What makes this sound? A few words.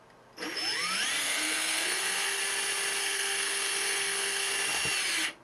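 cordless drill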